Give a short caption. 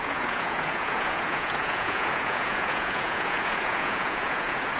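Audience applauding.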